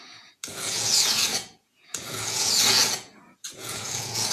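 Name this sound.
whetstone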